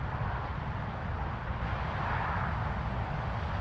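Steady outdoor background noise: a low rumble with a broad hiss that swells a little about halfway through, with no distinct knocks or impacts.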